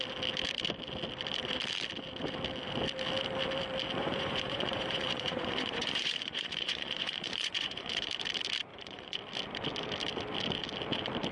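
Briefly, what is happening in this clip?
Mountain bike riding, heard from the bike.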